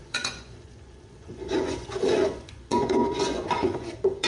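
A metal slotted spatula stirring and scraping through tomatoes, green chillies and spices in an aluminium pot, with sharp clinks of metal against the pot, the loudest about three seconds in, ringing briefly.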